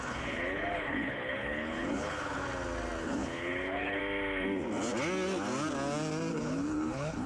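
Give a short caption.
Two-stroke dirt bike engine of a 2015 Beta 250RR revving hard and shifting through the gears, its pitch climbing and dropping again and again as it accelerates along a dirt trail.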